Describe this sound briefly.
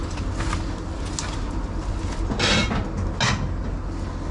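Dishes and utensils being handled.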